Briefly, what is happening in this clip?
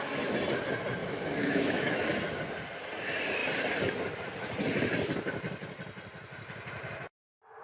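Electric locomotive-hauled passenger train passing close by: loud rumble and rapid clatter of wheels on rails, easing off as the coaches pull away.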